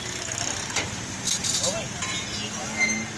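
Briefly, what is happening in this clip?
Busy roadside food-stall ambience: steady traffic noise and unintelligible background voices, with frequent clinks and knocks of steel ladles, spoons and plates.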